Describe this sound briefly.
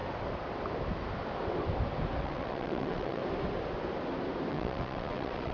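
Sea surf washing steadily, gently rising and falling, with wind rumbling on the microphone.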